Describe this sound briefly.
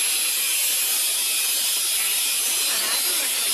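A CNC plasma cutting torch working a steel plate, giving a loud, steady, unbroken hiss that is strongest in the high range.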